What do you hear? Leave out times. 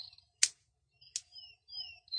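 Bird chirping with short whistled notes sweeping up and down, ending in a quick rapid trill. Two sharp clicks cut through.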